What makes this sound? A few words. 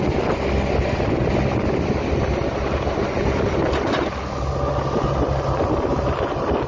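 backhoe loader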